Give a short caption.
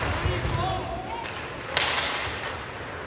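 Ice hockey play on the rink.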